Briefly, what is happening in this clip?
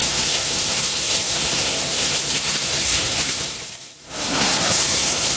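Small minced-meat kebabs (kebapia) sizzling steadily on a hot flat steel griddle.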